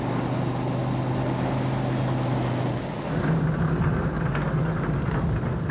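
Truck engine running steadily with a low hum, the hum shifting to a somewhat higher pitch about two and a half seconds in.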